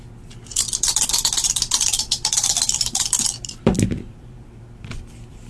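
A pair of dice rattled in a closed hand, a fast clicking run of a few seconds, then one knock about three and a half seconds in as they land on the table.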